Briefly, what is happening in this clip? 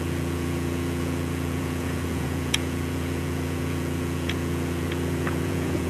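Steady mechanical hum made of several fixed tones.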